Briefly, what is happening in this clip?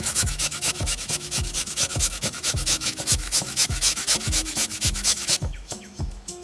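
Raw butternut squash being grated on a conical stainless-steel grater.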